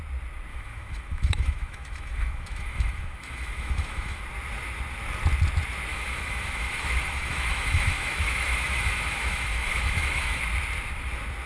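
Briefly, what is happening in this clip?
Downhill mountain bike ridden fast over rough dirt and grass: wind buffets the helmet-mounted microphone, over a steady hiss and the rattle of the bike, with a few sharp knocks as it hits bumps.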